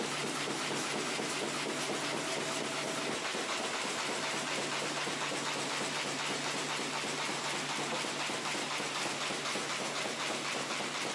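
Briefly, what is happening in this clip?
MBO K8RS combination folding machine running at production speed, sheets being fed and folded: a steady, fast, even mechanical clatter.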